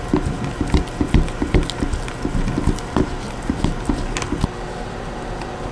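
Plastic spatula stirring and mashing thick paste in a plastic bowl: a run of irregular soft taps and clicks as the spatula knocks and scrapes the bowl, dying away about five seconds in.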